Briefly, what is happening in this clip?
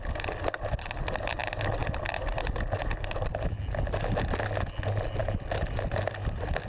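Mountain bike riding fast down a dirt and gravel trail, heard from a handlebar-mounted camera: tyres rolling and crunching with a steady low rumble, and the bike rattling and clattering over bumps.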